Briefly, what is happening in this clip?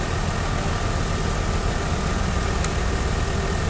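Airford 12 V portable tyre compressor running steadily with a fast, even pulsing, pumping air into a car tyre through its hose.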